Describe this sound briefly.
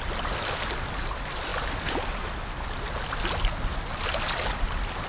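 Water splashing and lapping around a wooden boat as it is poled along.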